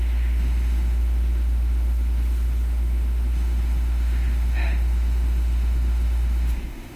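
Steady low rumble that cuts off suddenly about six and a half seconds in, leaving a much quieter background.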